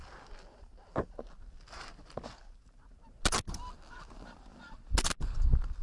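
Two shotgun shots about a second and a half apart, the first a little past the middle and the second soon after, each a sharp loud blast with a short echoing tail, fired at geese honking as they fly past.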